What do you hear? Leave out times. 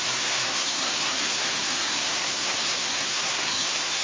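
Small waterfall pouring and splashing down stepped rock ledges: a steady, even rushing hiss that never lets up.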